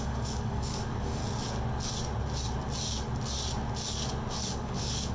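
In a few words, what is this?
razor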